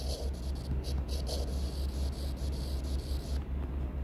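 Stylus writing on a tablet's glass screen: faint scratching strokes that pause briefly near the end, over a steady low electrical hum.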